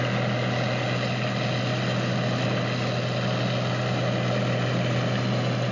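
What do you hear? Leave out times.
Case International 1680 Axial-Flow combine harvesting soybeans.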